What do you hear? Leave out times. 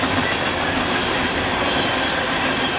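Empty coal cars of a freight train rolling past, their steel wheels clattering over the rails with a steady high-pitched squeal.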